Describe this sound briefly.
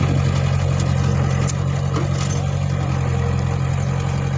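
Caterpillar E70B excavator's diesel engine running steadily with a low, even drone.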